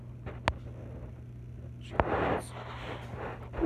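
Handling noise from a phone or tablet held close to the face: two sharp clicks about a second and a half apart, the second followed by a brief rustle, over a steady low hum.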